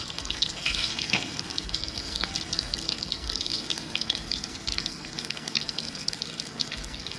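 Pieces of battered salted fish frying in shallow hot oil in a steel wok: a steady sizzle with dense crackling, the fish cooked through.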